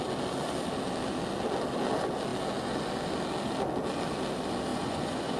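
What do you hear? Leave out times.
Steady rushing background noise with no distinct events.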